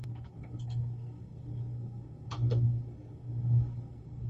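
A few light clicks at the computer as the PowerPoint slideshow is closed: one about a quarter second in, a pair around two and a half seconds in, and one near the end. A steady low hum runs underneath.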